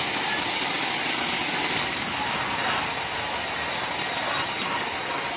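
Wood-Mizer WM4500 industrial band sawmill running, a steady, even hissing machine noise.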